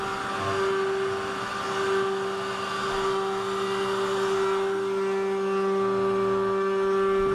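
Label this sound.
CNC router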